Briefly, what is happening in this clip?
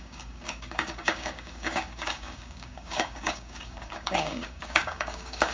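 Small plastic glitter shaker bottles being handled together, clicking and knocking against each other in irregular light clicks.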